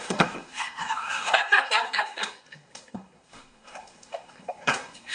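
Two women laughing in short bursts, one muffling her laughter behind her hand over her mouth.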